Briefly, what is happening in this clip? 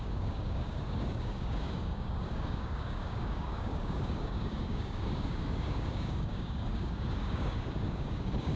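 A car driving at a steady speed: continuous tyre and wind noise with a low rumble, without distinct events.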